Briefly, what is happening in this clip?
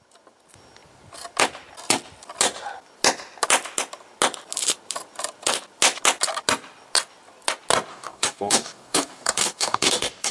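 Sharp snaps and cracks of high-current DC arcing as a copper rod fed by four 12 V lead-acid batteries in series (about 48 V) touches a motherboard's copper ground plane.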